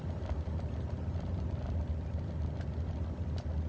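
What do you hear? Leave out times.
Steady low drone of a vehicle cruising at highway speed, engine and tyre road noise heard from inside the cab.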